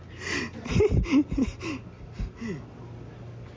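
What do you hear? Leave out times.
A person's voice: short breathy vocal sounds.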